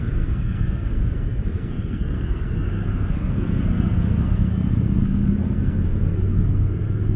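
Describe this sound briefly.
Road traffic.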